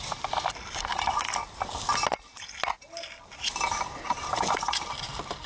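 Dry grass rustling and brushing against a rifle and its mounted camera, with small rattles and clicks of gear as the player moves, and one sharp knock about two seconds in.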